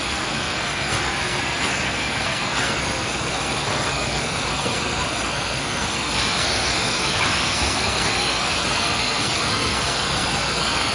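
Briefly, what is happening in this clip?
CNT Motion Systems CNC router running a cutting job on stair stringers, its spindle and dust-extraction suction making a steady rushing noise with small swells.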